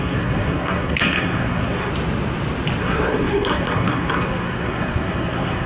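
Snooker cue tip striking the cue ball: one sharp click about a second in, the loudest sound, followed by fainter clicks of the balls knocking together.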